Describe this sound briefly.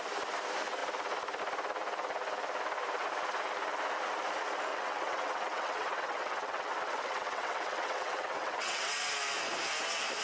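Aérospatiale AS 332 C1 Super Puma helicopter hovering close overhead: loud, steady turbine and rotor noise.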